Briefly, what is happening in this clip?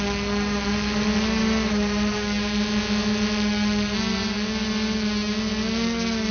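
Multirotor drone's electric motors and propellers, on DJI E300 motor pods, running with a steady high whine close to the microphone. The pitch wavers a few times as the motors speed up and slow down to hold and turn the drone.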